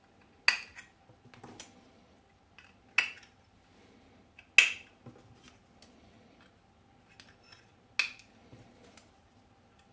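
Sharp clicks as Raspberry Pi Zero boards are pushed onto the ClusterHAT's header connectors: four loud clicks a second or more apart, with smaller ticks of the boards being handled between them.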